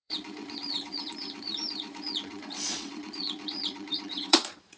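Several young chicks peeping rapidly over a steady mechanical hum; the hum stops with a sharp click about four and a half seconds in.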